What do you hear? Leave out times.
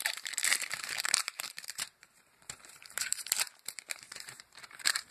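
Foil wrapper of a Topps Chrome trading-card pack being torn open and crinkled.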